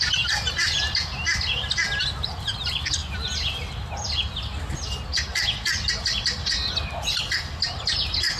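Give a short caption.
A helmeted guineafowl flock with young keets calling.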